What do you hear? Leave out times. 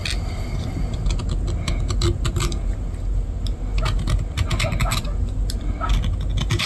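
A small hand file scraping short, irregular strokes across the bare metal frame of a slipjoint knife, with scratchy clicks as it cuts grooves to roughen the surface for epoxy. A steady low hum runs underneath.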